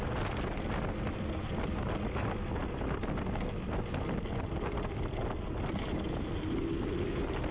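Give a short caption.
Steady rush of wind and road noise from an MS Energy X10 electric scooter riding along a street at speed, with a thin whine underneath that drifts slowly up and down in pitch.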